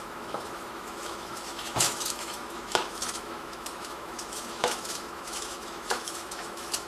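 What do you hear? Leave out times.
Deviant Moon tarot cards being shuffled and drawn by hand: soft, irregular card flicks and taps over a faint steady hum.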